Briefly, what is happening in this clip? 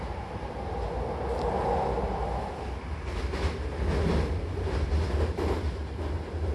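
Inside a Hankyu commuter train car running between stations: steady low rumble of the wheels and running gear.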